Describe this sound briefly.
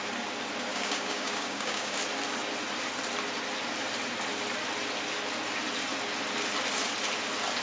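Hot oil sizzling steadily in a Farberware electric deep fryer as cornmeal-coated fish, scallops and shrimp fry, with scattered crackles.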